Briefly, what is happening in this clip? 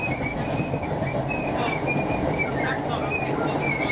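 Interior of a Class 318 electric multiple unit running, with a steady rumble and scattered clicks from the wheels on the track. A wavering high squeal of the wheels against the rails runs through it.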